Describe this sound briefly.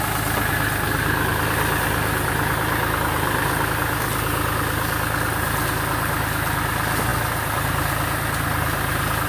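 Tractor engine running steadily while it drives a mounted HTP spray pump.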